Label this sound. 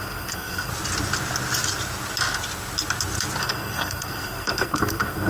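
car interior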